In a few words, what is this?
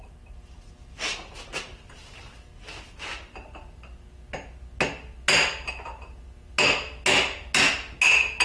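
hammer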